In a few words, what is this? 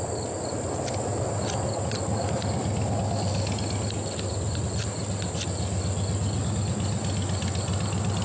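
train horn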